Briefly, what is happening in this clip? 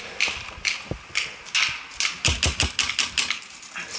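Paintball markers firing.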